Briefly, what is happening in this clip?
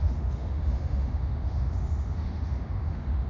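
Outdoor garden ambience.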